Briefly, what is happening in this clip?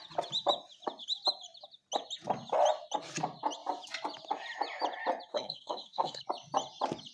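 Newly hatched country chicks peeping nonstop, many short high peeps overlapping, with lower, denser calls underneath.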